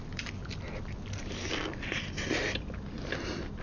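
Close-miked mouth sounds of biting into and chewing soft-bun burgers: small wet clicks and smacks, busiest about two seconds in.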